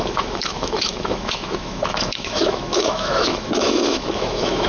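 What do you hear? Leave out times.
Close-miked eating: bites and wet chewing of food coated in chili oil, with many sharp mouth clicks.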